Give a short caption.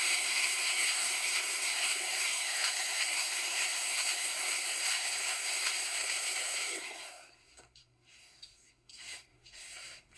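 Electric drive motor and gearbox of a Tamiya Mammoth Dump Truck RC model running under radio control: a loud, steady whir that starts at once.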